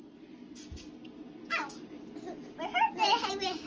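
A young child babbling and squealing without words, high-pitched and loudest in the last second, with a single knock about a second in.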